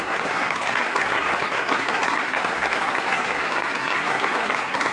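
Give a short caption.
Audience applauding steadily, a dense even clapping that starts just as the set is announced over and holds level throughout.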